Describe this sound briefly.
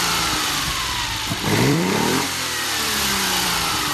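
A warm 1967 Fiat Dino's 2.0-litre V6 engine runs at idle.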